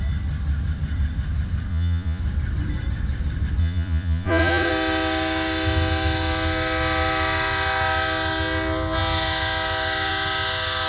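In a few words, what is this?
train horn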